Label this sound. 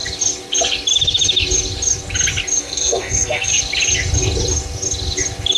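bird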